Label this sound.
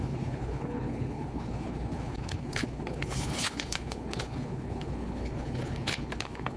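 plastic wrapper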